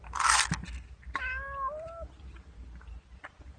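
Dry cat kibble pouring from a canister and rattling into a plastic bowl in a short burst, then a cat meows once, a call of about a second.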